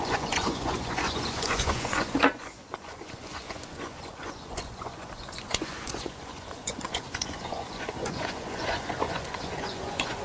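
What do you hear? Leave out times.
Close-up eating sounds of several people chewing and smacking their lips over jokbal (boiled pig's trotters), with small clicks of chopsticks.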